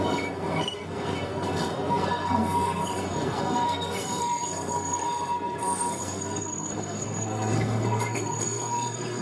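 Wheels of a 1904 electric tramcar squealing on the rails as it runs along street track: a steady high-pitched whine, joined by a second, higher squeal about three and a half seconds in, over a low running hum.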